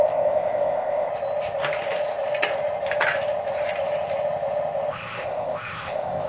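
Plastic toy trucks and cars clicking and knocking on a wooden floor as they are moved by hand, over a steady mid-pitched drone.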